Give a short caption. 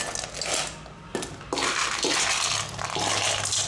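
A metal spoon clinking and scraping against stainless-steel bowls as dry kibble and meat chunks are spooned in. It comes as a string of sharp clinks.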